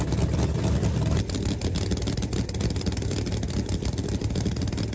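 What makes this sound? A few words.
race car engine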